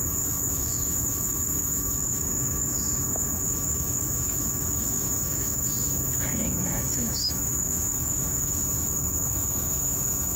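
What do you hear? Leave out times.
Insects trilling steadily in one continuous high-pitched note, over a low steady background hum, with a few faint short chirps.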